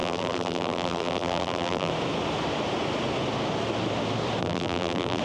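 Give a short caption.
Steady roar of the Handeck waterfall rushing far below a suspension bridge.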